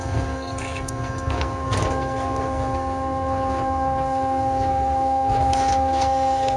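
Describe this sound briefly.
The Montreal Tower's inclined tram cabin climbing: a steady electric whine of several pitches over a low rumble, with a few faint clicks.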